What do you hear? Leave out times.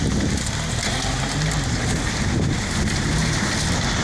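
A military jeep's engine running as it drives off-road, a low rumble under a steady crackling hiss of wind and rustle on the microphone.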